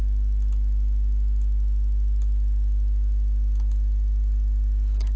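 Steady low electrical hum from the recording setup, with a few faint, sparse computer mouse clicks.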